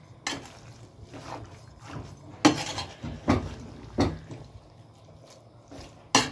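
A spoon knocking and scraping against an aluminium pressure cooker while raw tripe, onions and spices are stirred together inside it: about five sharp clanks with softer scrapes and wet shuffling between.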